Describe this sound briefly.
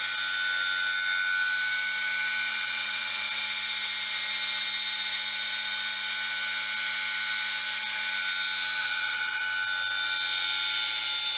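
Homemade belt-driven wood spindle running at about 6000 rpm, driven by a 1,400 rpm single-phase motor through a 10-inch pulley. It makes a steady, high-pitched whine over a low motor hum, with no change in speed, and it is being shown running smoothly after the pulley was seated true to cure its vibration.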